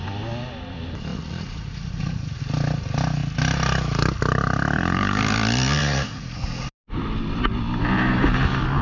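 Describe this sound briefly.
Enduro motorcycle engines revving up and dropping back again and again as the bikes fight for grip in deep mud, a bike stuck with its rear wheel spinning while it is pushed free.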